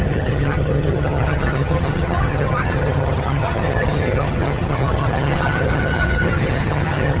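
Road traffic noise from cars and trucks in slow, queued traffic: a steady low engine rumble throughout, with people's voices talking nearby.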